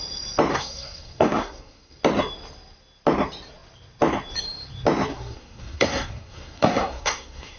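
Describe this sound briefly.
Hand cutting of a large durian tree branch.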